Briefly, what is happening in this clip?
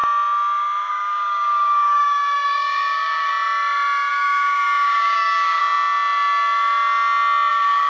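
Several boys screaming long, high notes together without a break, one pitch held steady while the others waver up and down.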